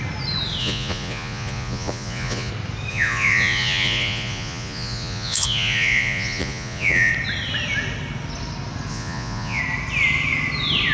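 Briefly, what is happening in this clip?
Outdoor ambience of many birds calling: short calls, each sliding down in pitch, overlap one another throughout over a steady low hum.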